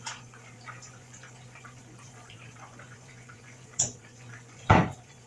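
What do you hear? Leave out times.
Salmon fillet shallow-frying in hot oil in a pan, a steady sizzle and bubbling, broken by a few sharp knocks and pops.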